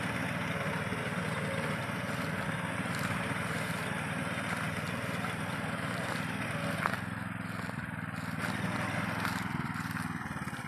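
Small engine of a walk-behind reaper running steadily as it cuts standing wheat.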